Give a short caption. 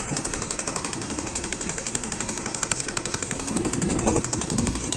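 Small engine running steadily with a rapid, even chugging: the pump feeding the pressure hose that washes flood silt off the ghat.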